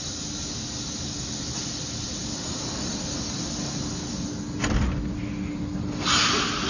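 FANUC Robodrill α-D21LiB5 5-axis machining centre running with a steady hum and hiss. About four and a half seconds in there is a single thump, and a second or so later a loud burst of hissing that dies away.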